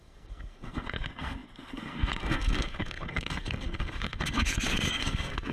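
Handling noise from a GoPro being grabbed and turned around by hand: irregular knocks, scrapes and rustling as it brushes against a shirt, starting about half a second in.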